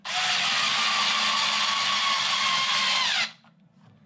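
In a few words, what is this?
cordless drill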